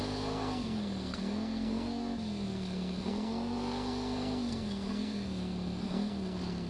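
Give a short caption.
ATV engine running under riding load.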